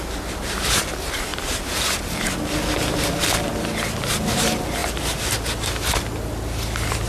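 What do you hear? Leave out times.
Fixed-blade bushcraft knife carving a feather stick from a split stick of dry wood: irregular scraping strokes and sharp clicks as curls are shaved off.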